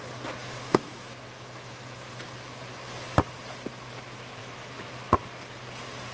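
A basketball striking hard surfaces in play: three sharp knocks about two and a half seconds apart, with a fainter one after the second, over a steady low hum.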